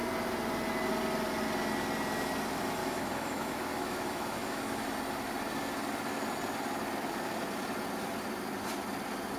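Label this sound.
washing machine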